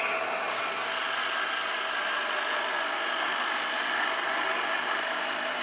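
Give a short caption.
DeWalt radial arm saw motor spinning a wooden workpiece on its lathe attachment, with a hand-held turning tool scraping and cutting the turning wood.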